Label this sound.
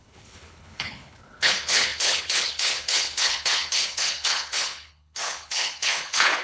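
hammer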